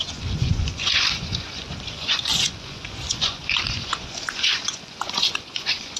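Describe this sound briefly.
Dromedary camel browsing a thorny tree, biting and chewing leafy twigs: faint, irregular crunching and snapping.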